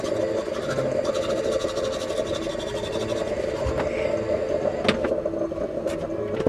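Stovetop moka pot gurgling and sputtering on a gas hob as the coffee comes through: a steady hissing, crackling gurgle that starts suddenly. A few sharp clacks of kitchenware come near the end.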